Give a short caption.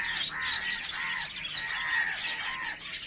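Rosy-faced lovebirds chirping and squawking together, a constant overlapping chatter of high-pitched calls.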